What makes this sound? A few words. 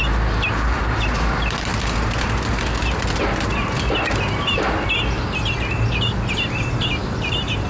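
robin nestlings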